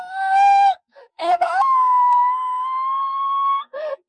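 A young woman wailing loudly in distress: a short held cry in the first second, then a long, high, steady wail of about two seconds that breaks off near the end.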